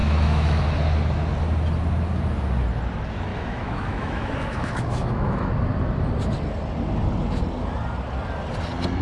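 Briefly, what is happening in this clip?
Road traffic: cars and trucks driving by, a continuous rush of engine hum and tyre noise.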